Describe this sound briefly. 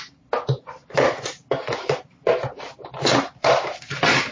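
A metal hockey-card tin being handled and opened on a glass counter: irregular rustles, scrapes and knocks.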